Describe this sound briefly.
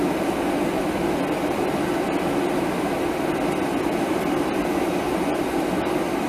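Steady cabin noise of a Boeing 737-800 taxiing, heard from a seat beside the wing: its CFM56-7B turbofans running at low taxi power over the even rumble of the airframe rolling on the taxiway. The sound holds at one level throughout.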